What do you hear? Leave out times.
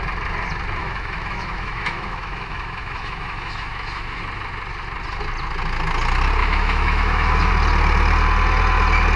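Farm tractor's diesel engine running steadily while pulling a tine cultivator through dry ploughed soil.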